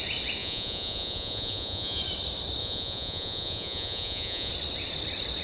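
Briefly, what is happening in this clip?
Strutting wild turkey gobbler spitting and drumming.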